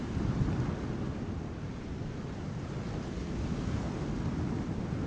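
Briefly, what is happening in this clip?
Ocean surf: a steady rushing wash of waves, heaviest in the low end.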